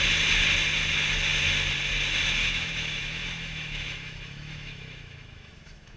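Wind rushing past a helmet-mounted camera over a sport motorcycle's engine, both fading steadily as the bike slows toward stopped traffic. Near the end only a low, evenly pulsing engine note is left.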